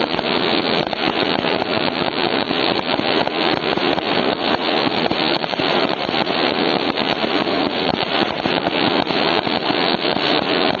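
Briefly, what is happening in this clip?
Fireworks display: aerial shells bursting overhead with dense, continuous crackling and popping.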